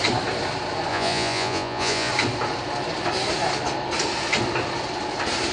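Vertical form-fill-seal pouch packing machine running with a steady hum, its cycle clacking sharply in pairs about every two seconds.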